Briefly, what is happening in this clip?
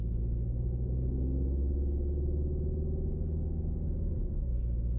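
A car's engine and road noise heard from inside the cabin.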